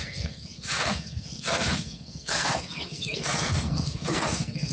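Short-handled broom swishing across a concrete floor in steady sweeping strokes, about one stroke a second.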